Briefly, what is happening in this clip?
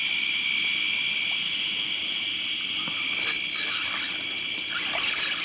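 Steady, high-pitched chorus of night insects.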